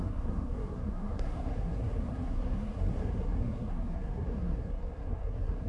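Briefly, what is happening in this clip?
A 1966 TVR Grantura's 3.9-litre V8 engine, with a manual gearbox, driving along.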